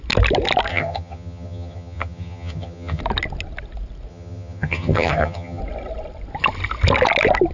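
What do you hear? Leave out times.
Muffled underwater noise picked up by a waterproof action camera held below the surface on a pole.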